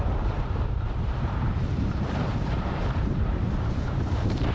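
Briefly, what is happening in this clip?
Wind buffeting the microphone of a skier's camera at speed downhill, a heavy rumble mixed with the hiss of skis sliding on packed snow.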